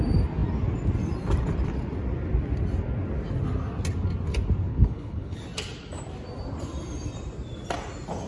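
Wind rumbling on the microphone over outdoor city noise, with a few sharp clacks and knocks of heavy glass entrance doors about three and a half to five and a half seconds in. The rumble then eases.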